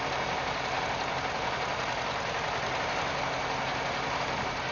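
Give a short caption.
Farmall Super C tractor's four-cylinder engine running steadily while dragging an implement over loose dirt.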